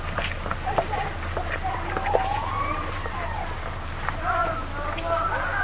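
Small-town street ambience: distant voices talking on and off over a steady low hum, with scattered sharp clicks and knocks.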